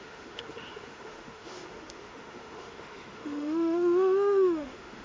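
Shallow rocky stream running steadily. About three and a half seconds in, a boy with his mouth full of egg hums one long 'mmm' of relish that rises a little and then falls away.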